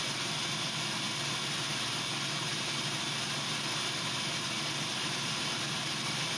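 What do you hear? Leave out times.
Electric blender running steadily and without a break, pureeing a food mix while its lid is held down by hand.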